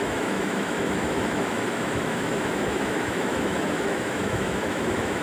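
Steady hiss of background noise, even and unchanging, with no distinct knocks or clicks.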